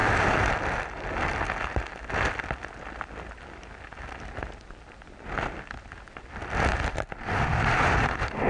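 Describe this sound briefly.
Water churning over a gravel bed, heard through an underwater camera housing: muffled rushing and crackling that comes in several loud surges with quieter stretches between.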